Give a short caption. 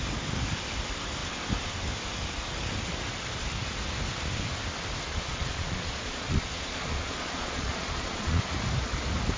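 Water cascading down a stepped reservoir spillway: a steady rushing hiss. Irregular low thumps from wind buffeting the microphone run through it.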